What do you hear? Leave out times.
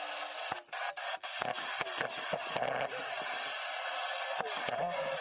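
Model pulsejet engine being started: it sputters and pops irregularly over a dense hissing rush, without settling into a steady run.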